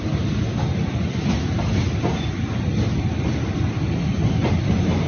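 Diesel-hauled local passenger train running along the line: a steady low rumble with a few faint clicks of the wheels passing over rail joints.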